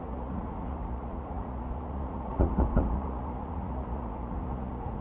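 Steady low background hum with three quick, light knocks about two and a half seconds in: a makeup brush being tapped against the eyeshadow palette to knock off excess powder.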